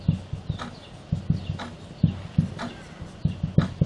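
Marker pen writing on a whiteboard: a quiet, irregular run of short taps and brief scratchy strokes, several a second, as each letter is written.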